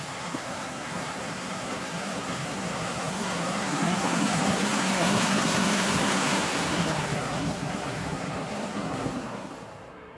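Small forest creek rushing and splashing over rocks, swelling to its loudest midway, then dropping away sharply near the end.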